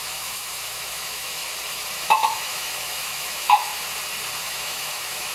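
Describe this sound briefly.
Food sizzling steadily as it sautés in hot oil in a wok, with a metal spatula clinking and scraping against the wok now and then, some strikes in quick runs of two to four.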